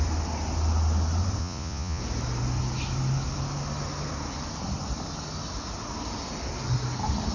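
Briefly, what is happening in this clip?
Cicadas singing in a steady, high-pitched chorus.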